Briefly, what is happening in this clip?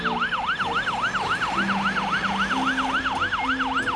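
Ambulance siren sounding a fast yelp.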